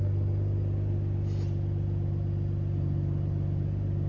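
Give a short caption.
Toyota A90 Supra's engine idling steadily and loudly through its titanium single-exit exhaust.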